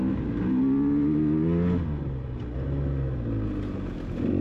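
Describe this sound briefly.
KTM 150 XC-W two-stroke dirt bike engine being ridden hard off-road, revving up and dropping back over and over with the throttle.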